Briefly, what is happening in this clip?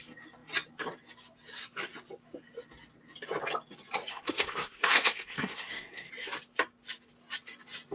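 Patterned paper being handled, folded and rubbed with the fingers.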